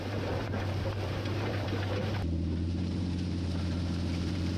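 John Deere 8300 tractor's six-cylinder diesel running steadily under load, pulling a disk harrow, with a rushing noise over it. About halfway through, the sound changes abruptly to a cleaner, steadier low engine hum.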